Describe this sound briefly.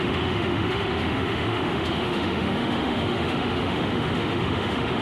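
Swaraj combine harvester running steadily as it cuts and threshes rice: its diesel engine and threshing machinery make a loud, constant mechanical din.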